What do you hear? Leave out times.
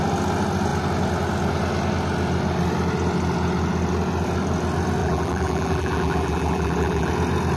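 Diesel engines of a tractor and a combine harvester running steadily under heavy load in a tug-of-war pull, the tractor's engine labouring.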